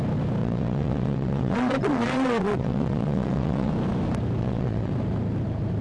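Motorcycle engine of a Bajaj Dominar 400 running steadily at riding speed, with wind noise over the microphone. A brief voice is heard about one and a half seconds in and again near the end.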